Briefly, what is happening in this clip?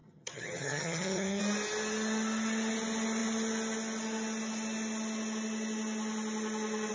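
Random orbital sander starting up.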